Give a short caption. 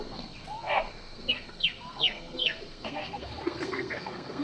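Farmyard chickens calling.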